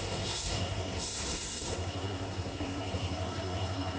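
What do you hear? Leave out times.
Indian Railways WDP4D diesel locomotive running under load as it moves the train, its engine hum steady with a high turbocharger whine.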